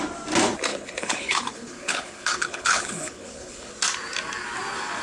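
Plastic clicks and clacks of a VHS-C cassette being snapped into its VHS-C cassette adapter, then about four seconds in a click and the steady whir of a small motor starting up.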